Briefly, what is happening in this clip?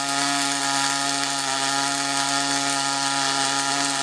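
Robot-held MIG welding torch running the arc for the third pass of a multi-pass weld.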